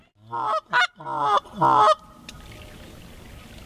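Canada geese honking: four honks in quick succession in the first half, each louder than the last.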